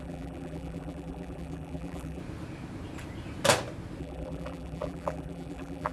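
Hand tools and parts being handled on a metal-topped workbench: one sharp clack about halfway through, as a screwdriver is picked up, then a few light clicks, over a steady low background hum.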